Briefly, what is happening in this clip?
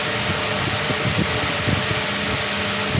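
Electric fan running steadily with a low hum, overlaid by small scattered clicks and taps from handling a powder compact and makeup brush.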